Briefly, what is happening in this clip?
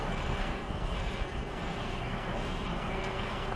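Mercedes-Benz heavy-haulage tractor unit's diesel engine running under load as it pulls a heavy low-loader at walking pace, its note rising and falling. A high warning beeper sounds in an even, repeating run of beeps throughout.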